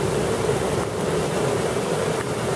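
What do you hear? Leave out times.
Rushing floodwater: a swollen woodland stream running fast and spilling over a small ledge.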